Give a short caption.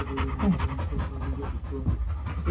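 Dog panting rapidly.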